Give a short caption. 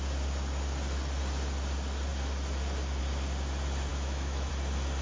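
Drone of a C-130's four Allison T56 turboprop engines heard inside the aircraft in flight: a loud, steady low hum with propeller tones.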